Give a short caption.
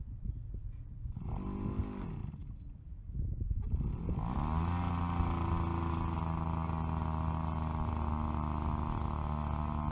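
A new model airplane engine being run in.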